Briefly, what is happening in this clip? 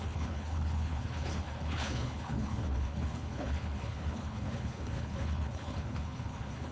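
Off-microphone knocks and clatter of kitchen cupboards and utensils being handled, as someone fetches a cake mould from storage.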